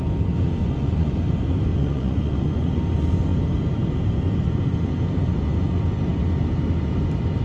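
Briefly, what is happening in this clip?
Steady engine and airflow noise of an airliner heard from inside the passenger cabin: a dense, even low rumble with a faint steady whine above it.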